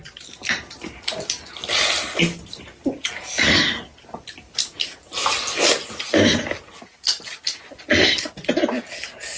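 Pakhala, rice soaked in water, being eaten by hand: wet squelching and splashing as fingers squeeze and scoop the rice in steel bowls of water, with irregular slurping mouth sounds.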